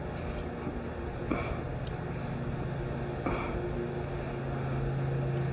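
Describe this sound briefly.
A steady low motor drone throughout, with a few light sharp clicks of metal on metal as the caliper depth rod is worked inside a steel impact socket.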